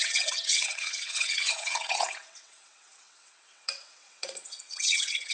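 Rain pattering and dripping, in two stretches with a quiet pause and a single click between them.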